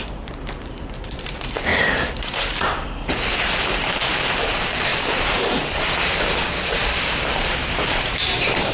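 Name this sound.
sniffling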